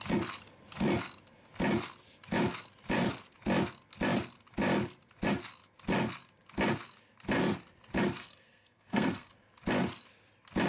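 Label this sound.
pull starter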